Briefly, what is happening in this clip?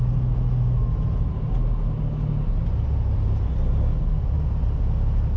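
Peterbilt 379's diesel engine running with a deep, steady rumble, heard from inside the cab as the truck rolls slowly.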